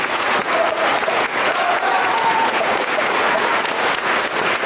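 A large crowd applauding.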